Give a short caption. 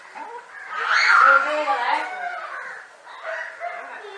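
Indistinct, excited human voices mixed with animal cries.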